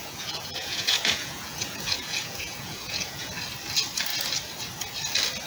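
Dry twigs and wrapping ribbon being handled as a small bundle of sticks is tied together: faint rustling with a few light clicks, the clearest one about one and a half seconds in.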